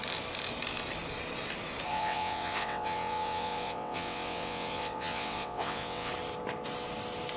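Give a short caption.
Aerosol spray can of UV-protective clear glaze spraying in long hissing passes, with several short breaks between them.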